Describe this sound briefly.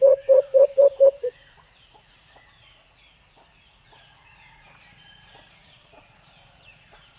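Recorded call of a white-eared brown dove played through a small Bluetooth speaker as a hunting lure.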